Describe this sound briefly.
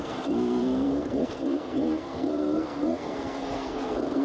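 Enduro dirt bike engine being ridden hard on a narrow trail, its pitch rising and falling constantly with short bursts of throttle.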